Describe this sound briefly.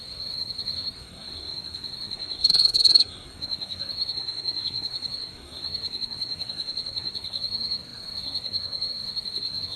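Crickets chirping in a steady chorus of fast trills, all at one high pitch. Several louder, closer bursts stand out.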